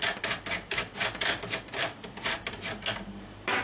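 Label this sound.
suppressor handling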